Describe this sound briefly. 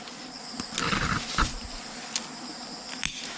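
Steady high-pitched insect chorus.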